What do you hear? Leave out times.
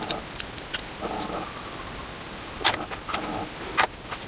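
Metal tools and engine parts clinking and knocking during hand disassembly of an engine: a scattered series of sharp clicks and clinks, a few ringing briefly.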